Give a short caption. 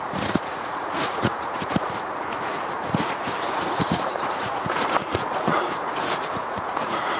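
Footsteps of a person walking in wellington boots along a wet woodland path: irregular soft steps over a steady rushing background noise.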